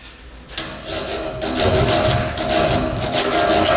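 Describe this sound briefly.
A bastard-cut rat-tail hand file rasping back and forth on soft pot metal clamped in a vise, in steady strokes.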